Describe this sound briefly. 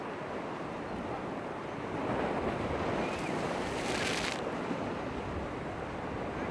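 Surf and wind noise at an ocean inlet, an even rushing wash.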